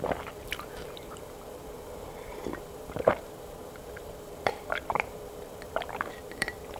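Juice being drunk from a glass mug, heard close up: a string of short wet gulps and swallowing sounds.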